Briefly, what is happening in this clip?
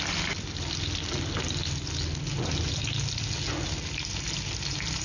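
Slabs of soy-sauce-marinated tofu shallow-frying in hot oil in a pan, sizzling and crackling steadily.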